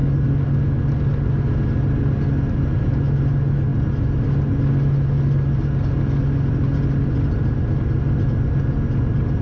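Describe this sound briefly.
Class 311D "Batman" diesel-electric locomotive's engine running steadily, heard inside the driver's cab as a loud, even low hum.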